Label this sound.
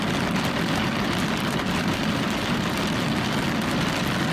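rain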